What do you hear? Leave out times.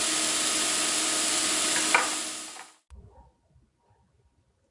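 Beef burger patties sizzling on a hot skillet, a steady frying hiss with a few sharp ticks.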